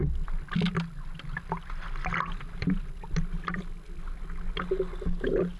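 Small waves slapping and splashing against a camera housing held right at the water surface, in many short irregular splashes over a low steady hum. Near the end water washes over the camera in a louder, fuller splash.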